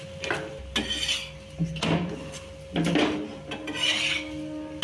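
Steel spatula knocking and scraping against an iron tawa as a moong dal chilla is flipped and handled, several separate clinks about a second apart.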